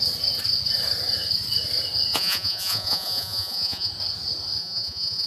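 A steady high-pitched insect trill that runs on unbroken. Two faint clicks come about halfway through.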